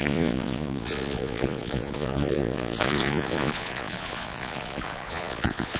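Indistinct chatter of people talking nearby, under a low rumbling background noise; the voices die down about three and a half seconds in, leaving the background noise and a few light knocks near the end.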